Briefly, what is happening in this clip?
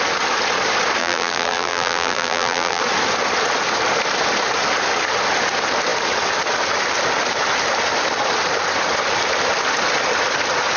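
Water from stone bathing spouts pouring steadily into a spring pool, a constant loud splashing rush.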